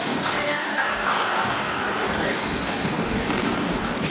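Basketball play on a hardwood gym floor: the ball bouncing and players running, their sneakers giving short high squeaks again and again.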